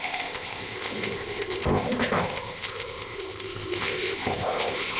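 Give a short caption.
Day-old rice sizzling in hot oil in a frying pan while a metal slotted spatula stirs and scrapes it.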